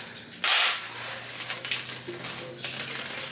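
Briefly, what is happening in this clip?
Dry beans being picked over by hand on a countertop: grains clicking and rattling.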